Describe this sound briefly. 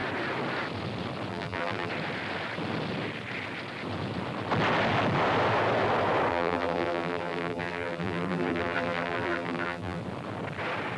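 Old newsreel sound of explosions and burning buildings.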